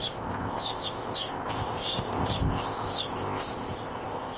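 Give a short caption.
Birds chirping, many short calls in quick succession, over a steady background noise.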